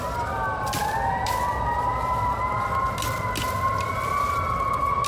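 A distant siren-like wail of several overlapping tones gliding slowly up and down. Sharp snaps come about five times, with twigs being broken off a bamboo stalk by hand.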